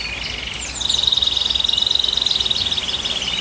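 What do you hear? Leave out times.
Caged domestic canaries singing: long, fast trilled phrases with rapidly repeated notes, one running into the next with brief breaks.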